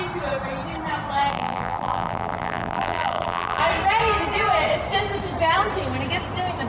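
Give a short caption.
Indistinct talking by several people, not clear enough to make out words.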